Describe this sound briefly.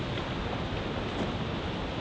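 Steady outdoor hiss of wind through trees, with a few faint crackles from dry leaf litter.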